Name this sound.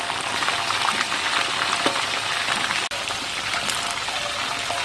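frying oil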